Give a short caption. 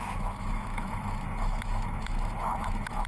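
Polaris RZR 800 side-by-side's twin-cylinder engine running under way, its pitch stepping up and down with the throttle, heard from the vehicle itself. Frequent short knocks and rattles come through it from the machine jolting over the track.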